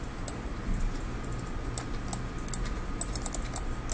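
Computer keyboard and mouse clicks: scattered light taps with a quick flurry near the end, over a low steady hum.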